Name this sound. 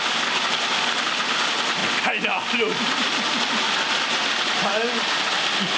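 electric motor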